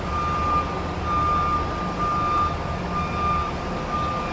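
Truck reversing alarm beeping steadily, about one beep a second, over a low engine rumble.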